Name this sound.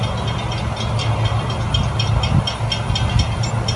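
crossing bell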